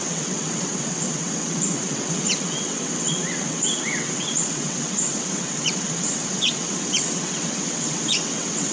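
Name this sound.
birds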